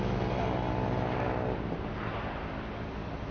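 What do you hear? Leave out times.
Airbus A320-family jet engines during a landing roll-out: a loud, steady drone of many tones over a deep hum.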